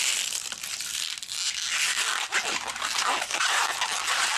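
Inflated 260 latex modelling balloon being twisted by hand into a small bubble: the rubber rubs and squeaks against itself and the fingers in a continuous crackly friction noise.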